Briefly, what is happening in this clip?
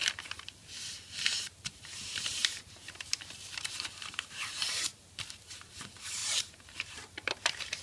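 Origami paper being folded and creased by hand, crinkling and rustling in irregular bursts with sharp crackles and short pauses between folds.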